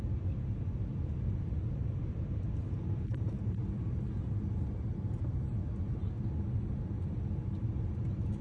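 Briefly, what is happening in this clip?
Steady low rumble of an airliner in flight, heard inside the cabin: jet engine and airflow noise.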